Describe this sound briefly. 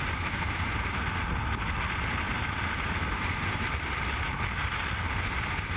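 Loud, steady rush of freefall wind buffeting a helmet camera's microphone during a skydive.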